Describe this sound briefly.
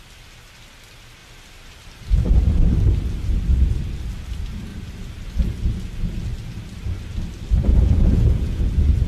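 Steady rain falling, fading in after a moment of silence.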